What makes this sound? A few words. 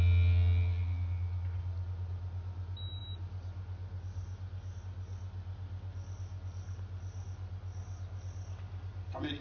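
PA hum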